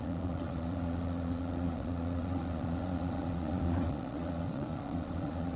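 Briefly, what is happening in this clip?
JCB NXT tracked excavator's diesel engine running steadily as the machine digs into a soil bank. A handful of brief sharp knocks from the bucket striking earth and stones sound over it.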